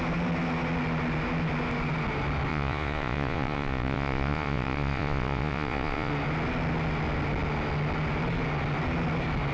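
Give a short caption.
Drone's electric motors and propellers buzzing loudly right by the onboard camera's microphone, a steady hum whose pitch wavers with the throttle.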